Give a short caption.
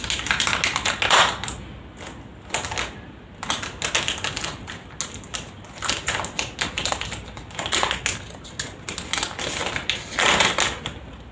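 Pokémon trading cards and their packaging being handled: irregular crinkling, rustling and clicks.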